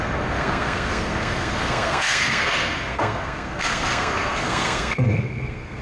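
Ice hockey play at the goal, heard up close from the net: a skate scrape, sharp stick-and-puck clacks, and a heavy thump against the goal about five seconds in, which is the loudest sound. A short ringing tone follows the thump.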